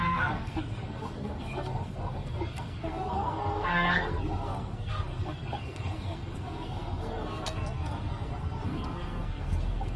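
Hands rinsing squid in a metal basin of water with light splashing, while a chicken calls twice in short clucks.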